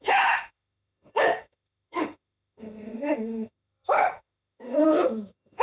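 Chihuahua barking: five short, sharp barks with two longer, lower drawn-out ones in between.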